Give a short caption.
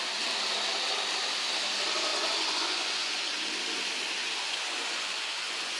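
Steady rushing hiss of model trains running on the layout, their wheels rolling on the track, with a faint low hum underneath.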